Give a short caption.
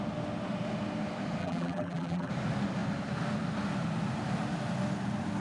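Fire trucks' Detroit Diesel engines pulling away and driving past.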